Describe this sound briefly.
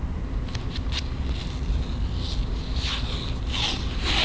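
Athletic tape being pulled off the roll and wrapped around an ankle.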